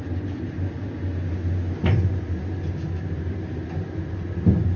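Passenger elevator car travelling: a steady low hum, with two short knocks, about two seconds in and near the end.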